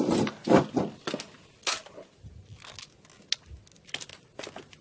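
Rustling and movement of people getting up from a table and walking off: a brief scrape and rustle at the start, then scattered light knocks, clicks and footsteps.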